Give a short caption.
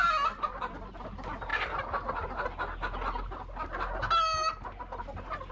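A flock of chickens clucking and calling continuously.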